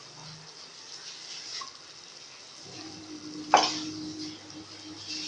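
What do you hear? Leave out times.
A metal slotted spoon scraping and clinking against aluminium cooking pots as boiled beef trotters are lifted out of their stock, with splashes of liquid.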